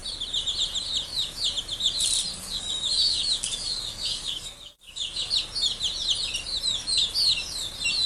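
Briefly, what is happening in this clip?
A flock of young chicks peeping continuously, many high-pitched peeps overlapping as they feed.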